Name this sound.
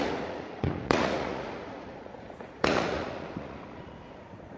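fireworks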